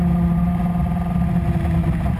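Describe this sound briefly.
Two-stroke 250 cc twin-cylinder PVP superkart engine at racing speed, heard from onboard the kart.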